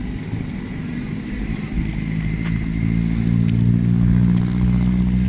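A motor vehicle engine running with a steady hum, growing louder from about one and a half seconds in and easing off slightly near the end.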